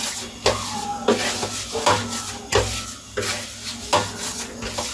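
Maize-flour dough being kneaded by hand on a steel plate, the hand pressing and pushing the dough to work it soft. About six short knocks of hand and dough against the metal plate come roughly two-thirds of a second apart, over a faint rubbing.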